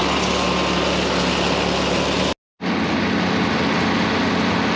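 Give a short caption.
John Deere 4630 tractor's six-cylinder diesel engine running steadily, heard across several clips cut together.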